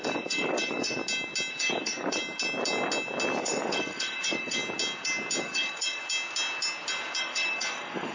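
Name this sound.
train horn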